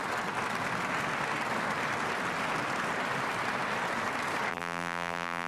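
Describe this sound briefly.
Audience applauding in a large hall.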